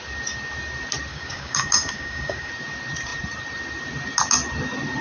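Sharp clicks from handling a tablet with a keyboard case: a light click, then two quick pairs of clicks about two and a half seconds apart, over a faint steady high whine.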